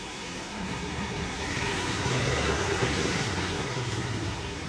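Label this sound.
vehicle engine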